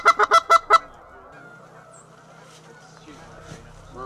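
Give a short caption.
Goose honking.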